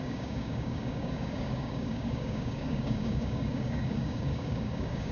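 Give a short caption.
Double-stack intermodal freight train rolling past a grade crossing: a steady low rumble of wheels and cars on the rails, heard from inside a parked car.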